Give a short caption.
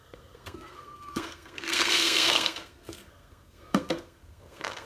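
A metal utensil knocking and scraping in a plastic bowl as cat food is mashed.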